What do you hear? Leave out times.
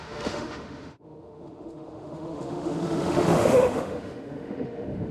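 Electric off-road race buggy speeding past on desert dirt in several short cut-together shots: tyre and gravel noise with rattles, each pass swelling and fading.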